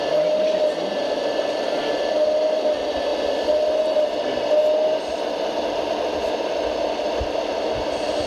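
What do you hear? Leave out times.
Scale-model RC Hitachi Zaxis hydraulic excavator working, its hydraulic pump giving a steady whine that wavers slightly in pitch, over a constant background noise. The bucket scrapes and shifts sand as it digs.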